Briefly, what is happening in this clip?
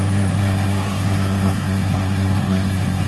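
John Deere 8800i forage harvester running steadily at full work while chopping rye, its engine and chopping gear making a loud, deep, even hum, with tractors pulling trailers alongside.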